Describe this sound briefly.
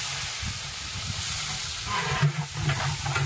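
Ground garlic and dried red chillies frying in hot oil in a large metal pot: a loud, steady sizzle.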